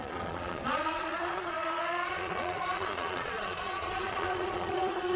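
Drift car engine held at high revs, its pitch wavering up and down as the throttle is worked, with a second engine at a different pitch gliding across behind it.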